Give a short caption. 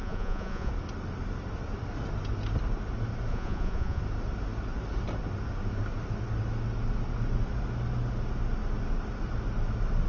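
Car cabin driving noise picked up by a dash camera's built-in microphone: steady engine and tyre rumble on a packed-snow road, growing louder as the car picks up speed.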